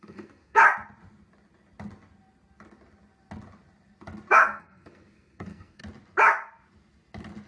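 Small dog barking at fireworks on the TV: three loud, sharp barks about a half, four and a half and six seconds in, with fainter short sounds between them.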